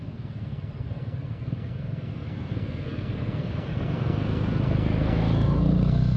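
A motor vehicle's engine running and growing louder over the last few seconds, as if drawing closer.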